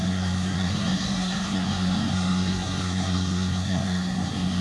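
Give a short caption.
Kubota DC70 rice combine harvester's diesel engine running steadily at working speed as it cuts and threshes ripe rice, a constant low drone.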